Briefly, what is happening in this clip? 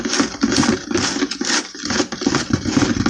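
Spoon stirring quickly in a small plastic bowl of watery glue slime mixture: a rapid, continuous run of scraping and clicking against the bowl that starts a moment in.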